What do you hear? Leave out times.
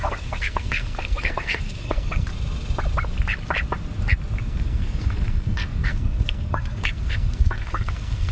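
Domestic ducks quacking and dabbling for bugs in the wet mud where their water container was just dumped.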